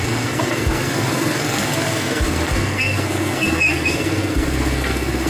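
An engine running steadily in the background, with a few faint clinks about two and a half to three and a half seconds in.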